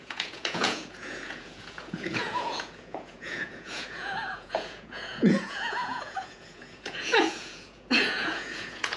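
A woman and a man laughing in short, breathy bursts, with a few brief voiced sounds.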